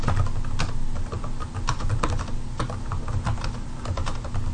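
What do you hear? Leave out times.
Typing on a computer keyboard.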